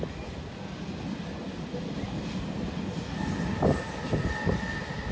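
Passenger train running along the line with a steady low rumble and a few sharp clacks of wheels over the rails; a high, steady squeal joins about three seconds in.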